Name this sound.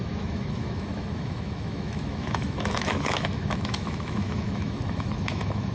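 plastic bag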